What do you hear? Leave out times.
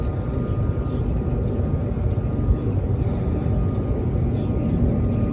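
Crickets chirping, a faint high pulsed chirp repeating evenly, with a low steady rumble underneath.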